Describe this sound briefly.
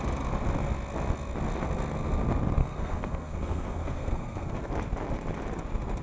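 Vintage scooter engines running on the move, heard from a helmet-mounted microphone with steady wind noise over it. The engine pitch rises and falls in places as the scooters change speed.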